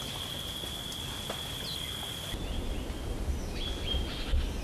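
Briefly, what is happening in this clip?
Outdoor nature ambience.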